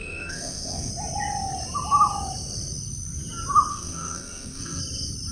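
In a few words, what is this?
bird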